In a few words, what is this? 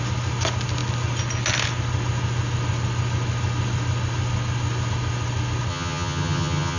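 vacuum pump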